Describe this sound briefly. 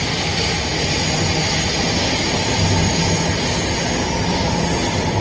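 SBB Re 460 electric locomotive in its original, unmodernised form accelerating away.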